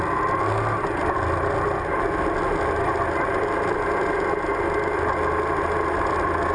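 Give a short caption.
Suzuki V-Strom DL1000's V-twin engine running steadily as the motorcycle is ridden, its pitch rising and falling a little with the throttle.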